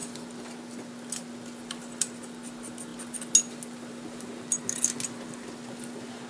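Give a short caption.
Steel camshaft retainer plate and its bolts being handled and started on a 5.3 LS engine block, with light metallic clicks and clinks.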